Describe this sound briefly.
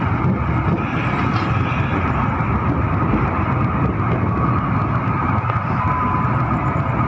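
Kahuripan passenger train running between stations, a steady low rumble of wheels on rails heard from on board, with a few faint clicks.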